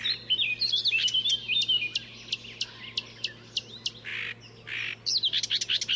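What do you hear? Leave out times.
Several songbirds singing together, overlapping chirps and quick trills, over a faint steady low hum.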